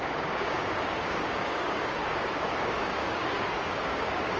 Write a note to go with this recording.
stream, On the embankment, Bird call, Zoom H2n MS+XY